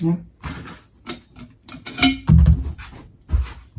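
Metal rifle parts, a chassis and a barreled action, being handled and set down on a padded mat: a few light metallic clicks and clinks, then a dull thump about two seconds in and a softer one near the end.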